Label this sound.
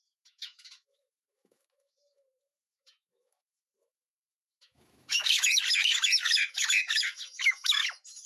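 bird chicks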